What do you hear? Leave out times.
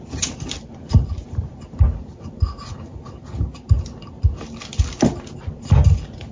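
A wooden rolling pin rolling out bread dough on a wooden board: irregular soft knocks and thumps as the pin and hands press down, with faint rubbing between them.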